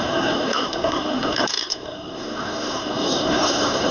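A few light, sharp plastic clicks and taps as Lego pieces are handled and set in place, over a faint steady hum.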